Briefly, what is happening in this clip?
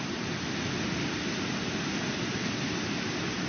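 Flash-flood water rushing through a stream channel: a steady, even rush of noise.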